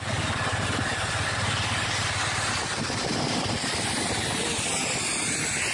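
Motorcycle engine running steadily while riding, with a rushing wind and road noise over it. The sound cuts off suddenly near the end.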